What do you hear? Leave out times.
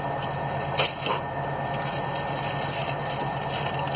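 A plastic produce bag rustling and crinkling in bursts as it is handled.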